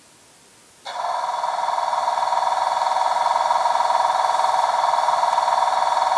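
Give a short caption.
Class 91 electric locomotive's auxiliary compressor, a recording played back through a model locomotive's DCC sound decoder speaker.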